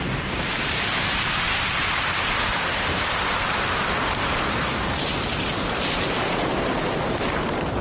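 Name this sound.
ocean surf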